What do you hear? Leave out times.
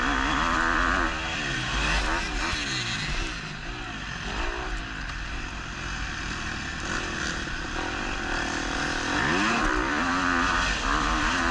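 Motocross bike engine revving up and down again and again as it is ridden hard around a dirt track, over a constant low rumble.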